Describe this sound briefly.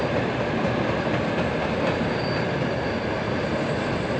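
A long freight train of open wagons rolling steadily past.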